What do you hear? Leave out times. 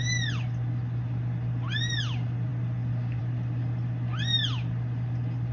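Newborn kitten crying.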